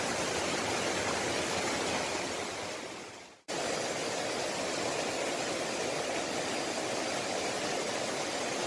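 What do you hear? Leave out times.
Rushing water of a cascading waterfall, a loud steady roar in several takes that each fade out and cut sharply to the next.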